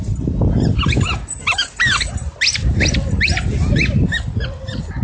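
Dogs at play: a rapid run of short, high-pitched squeals, several a second, from about a second in until near the end, over a low rumble.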